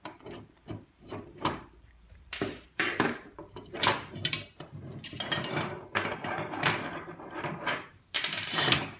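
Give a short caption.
A screwdriver and needle-nose pliers working a bolt and nut loose on the metal Z-axis bracket of a 3D printer's build platform.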